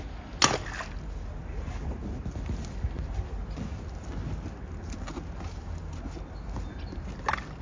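A grappling hook on a rope lands in shallow canal water beside a sunken bicycle wheel, a short sharp splash near the end, over a steady low outdoor rumble. A louder sharp knock comes about a second in.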